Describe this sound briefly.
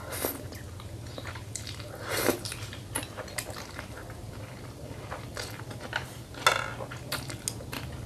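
Close-up eating sounds of a person eating thin rice noodle soup: chewing, with scattered short smacks and clicks. A low steady hum runs underneath.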